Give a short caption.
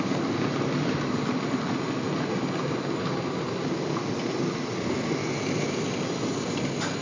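HO scale Märklin model trains running along the layout track: a steady rolling rumble of metal wheels on rails.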